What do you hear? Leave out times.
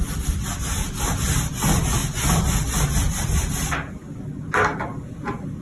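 Wet paint being applied to ceramic wall tile in repeated, irregular rubbing strokes of the applicator.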